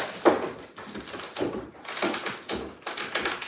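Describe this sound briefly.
Rustling and clicking of packaging being handled as cat toys are unboxed.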